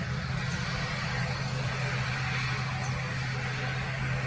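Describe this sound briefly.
ATR 72-600 turboprop airliner's twin Pratt & Whitney PW127 engines and six-bladed propellers running at high power for the takeoff run.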